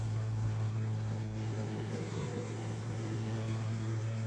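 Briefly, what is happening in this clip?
New Holland skid-steer loader's diesel engine running steadily with a deep hum while it drives a loaded bucket to the feed mixer and raises it.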